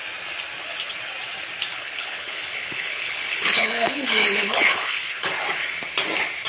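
Chopped onions and red chillies sizzling in hot oil in a kadai. From about halfway, a metal spatula stirs them, scraping and knocking against the pan in repeated strokes.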